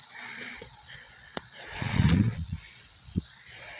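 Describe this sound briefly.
Insects chirring in a steady high-pitched drone.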